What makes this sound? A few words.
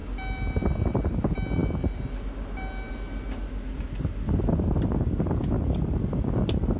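diesel engine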